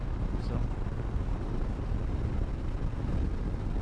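Milwaukee-Eight 114 V-twin of a 2021 Harley-Davidson Street Bob cruising steadily at freeway speed, a constant low rumble mixed with wind rush on the microphone.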